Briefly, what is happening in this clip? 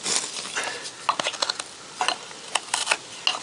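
Small double-edged hook knife carving out the inside of a wooden kuksa bowl: a run of short, irregular paring cuts and clicks as shavings come away.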